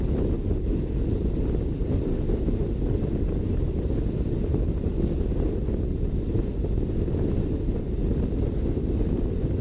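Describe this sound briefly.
A vehicle driving with wind buffeting the microphone.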